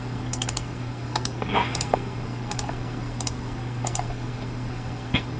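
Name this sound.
computer mouse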